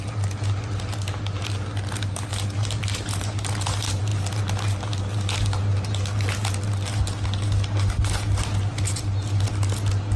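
A snack wrapper crinkling and tearing as it is opened by hand, a run of light irregular crackles, over a steady low hum.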